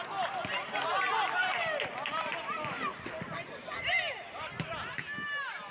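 Several voices shouting and calling over one another at a football match, with one long drawn-out shout near the end.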